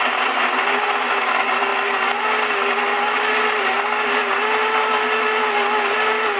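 Countertop blender running steadily, blending milk, oil, eggs, chunks of mozzarella and half the tapioca starch into pão de queijo batter. This is a brief first mix. The motor starts at once and stops shortly before the end.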